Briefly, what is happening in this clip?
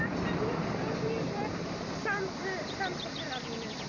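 Indistinct chatter of a group of people walking outdoors, with birds chirping in the background.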